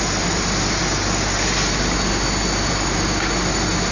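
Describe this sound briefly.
Steady whooshing machine noise throughout, with a few faint clicks and knocks as the metal front grille of an air-conditioner indoor unit is handled and lifted off.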